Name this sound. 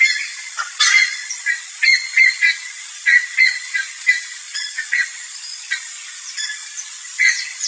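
bird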